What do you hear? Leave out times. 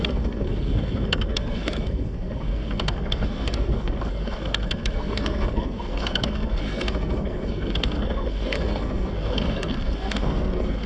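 Kayak on the sea: a steady low rumble and water noise, broken by frequent, irregular small clicks and knocks.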